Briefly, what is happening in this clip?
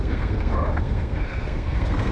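Riding noise from an electric mountain bike on a gravel forest track: wind buffeting the action camera's microphone over tyres rolling on gravel, with scattered knocks and rattles from the bike.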